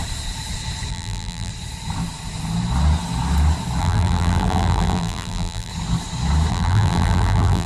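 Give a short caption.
A four-wheel drive's engine working at low speed as it crawls over creek-bed boulders.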